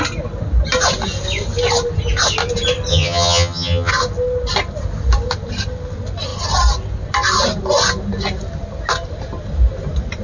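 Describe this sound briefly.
Metal spatula stirring leafy greens in a black iron karahi, with many short clinks and knocks of metal against the pan and the steel bowl.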